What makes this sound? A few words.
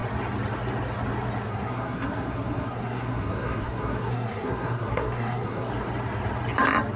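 chirping animal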